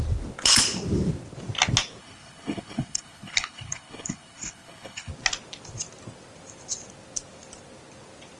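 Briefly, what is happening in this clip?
Small metallic clicks and scrapes as the nut of an old toggle switch is loosened and the switch is worked out of a brass switch plate.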